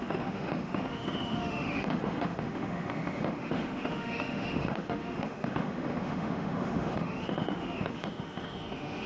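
Fireworks display: aerial shells bursting in a string of sharp bangs and pops, several close together at times, over a steady low rumble. High whistling tones waver up and down now and then.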